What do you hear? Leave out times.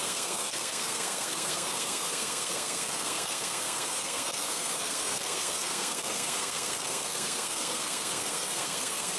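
A steady, even rushing hiss, rain-like, with no breaks or changes.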